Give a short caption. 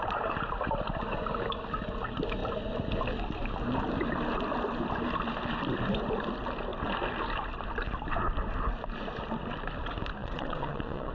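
Water gurgling and sloshing around the camera.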